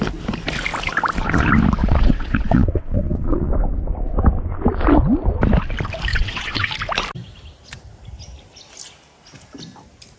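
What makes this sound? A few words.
wind and water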